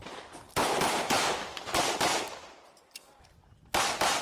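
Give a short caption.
Semi-automatic pistol fired in fast strings of shots during a practical shooting stage. Each shot is a sharp crack with a short echo.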